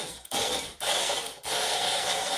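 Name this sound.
blender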